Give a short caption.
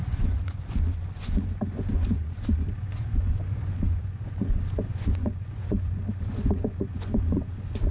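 Vehicle running with a steady low rumble as it moves over rough ground.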